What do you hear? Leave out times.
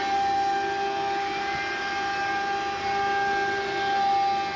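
CNC router spindle whining steadily as its bit routes grooves into a wooden door panel.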